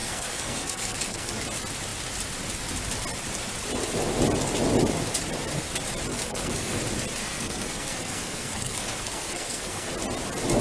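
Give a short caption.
Steady hiss of falling water, with two louder, deeper swells.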